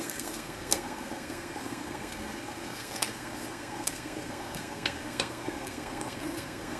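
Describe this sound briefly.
Transparent adhesive film dressing (Tegaderm) being peeled slowly off an IV site on a practice pad by gloved fingers: scattered small crackles and clicks over a steady low hum.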